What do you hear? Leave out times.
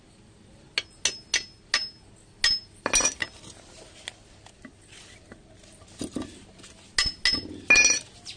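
Hammer tapping on steel parts of a cast gearbox housing, each blow ringing out with a bright metallic tone, as parts are knocked into place. The taps come in short groups.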